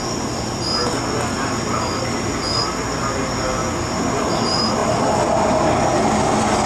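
Night insects, crickets, trilling steadily, with a short chirp repeating every second or two. A broad low rushing noise swells louder about four and a half seconds in.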